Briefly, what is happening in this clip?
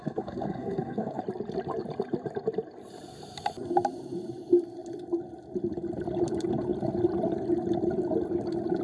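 Scuba diver breathing through a regulator underwater.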